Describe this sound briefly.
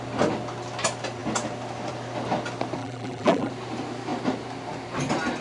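Interior of a JR Kyushu limited express train running.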